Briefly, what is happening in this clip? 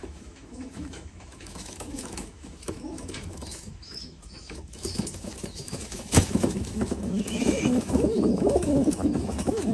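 Caged fancy pigeons cooing.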